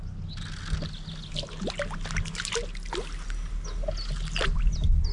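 Spinning reel on a feeder rod being wound in, with scattered small clicks and light water trickle as the rig comes to the surface. There is a louder low thump about four and a half seconds in, and birds chirp in the background.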